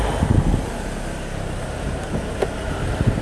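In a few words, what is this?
car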